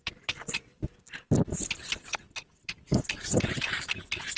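Hoe scraping and chopping into soil, pulling earth over a fresh heap of animal manure to bury it: irregular scrapes and ticks, with a few heavier thuds in the middle.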